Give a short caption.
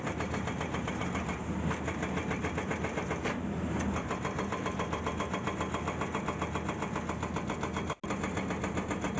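Hydraulic rock breaker on a Tata Hitachi excavator's arm hammering its chisel into rock in a fast, steady pounding, over the excavator's diesel engine working under load.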